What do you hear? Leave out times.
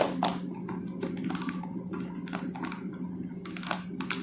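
Foil packet of gulab jamun mix crinkling and being shaken as the powder is tipped out onto a steel plate: faint, irregular crackles and clicks. A steady low hum runs underneath.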